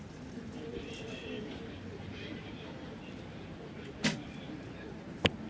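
A recurve bow shot at a faint outdoor background: the string is released with a short sharp snap about four seconds in, and the arrow strikes the target with a second, sharper crack just over a second later.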